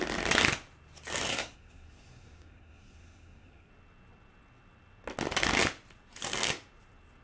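A deck of tarot cards being shuffled by hand in four short bursts: a pair near the start and another pair about five seconds later.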